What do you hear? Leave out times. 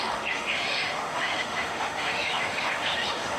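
A dense chorus of many small birds chirping and calling at once: overlapping short, high, quickly changing notes with no pause.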